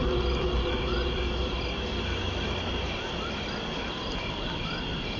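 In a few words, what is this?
insects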